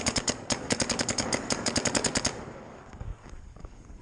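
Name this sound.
paintball marker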